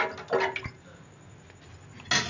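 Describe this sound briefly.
A steel spoon stirring and scraping thin, watery curry gravy in a metal pot.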